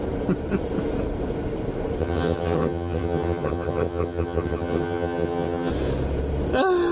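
Steady car-cabin rumble of a car being driven. A man gives a run of short chuckles midway and a louder falling laugh near the end.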